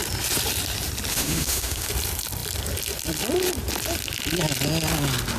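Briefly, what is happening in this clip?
Plastic mulch film crinkling and crackling as hands dig into planting holes cut in it and press soil around watermelon seedlings, with scattered small clicks and scrapes of soil.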